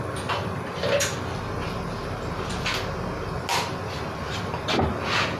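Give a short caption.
Clicks and knocks of hair tools and bottles being handled on a wire salon trolley, over a low steady hum.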